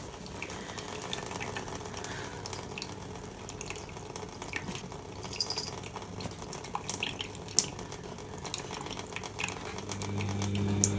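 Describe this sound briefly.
A thin stream of tap water running into a stainless steel sink, with scattered small splashes and ticks as a cat paws at the stream.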